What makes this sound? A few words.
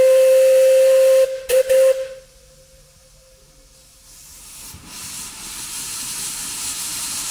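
steam locomotive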